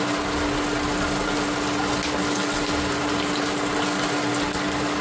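Onions, green chillies and curry leaves sizzling in hot oil in a kadai, with a few faint clicks over a steady low hum.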